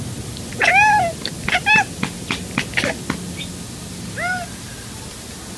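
Domestic cat making short chirping meows, three rising-and-falling calls, while watching birds, with a quick run of clicking chatter, about four clicks a second, between the calls: the excited prey chatter of a cat that sees birds it cannot reach.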